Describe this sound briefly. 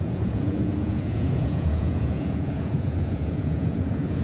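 Moving train running on the rails.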